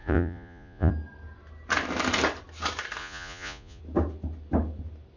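Tarot cards being shuffled by hand. A couple of sharp knocks of the deck are followed, about two seconds in, by nearly two seconds of rapid card rustling, then two more knocks near the end.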